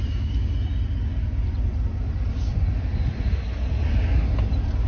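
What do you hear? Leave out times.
Car's engine and running gear giving a steady low rumble, heard from inside the cabin as the car is slowly manoeuvred into a parking spot.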